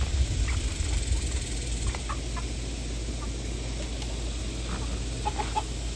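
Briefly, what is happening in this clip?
Chickens clucking, short calls scattered at irregular moments over a steady low rumble; the rooster is not crowing.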